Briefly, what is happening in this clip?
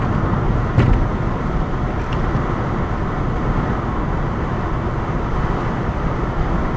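Steady road noise inside a car cruising at about 65 mph: tyres on the highway and the engine running under a constant drone, with a few faint light clicks.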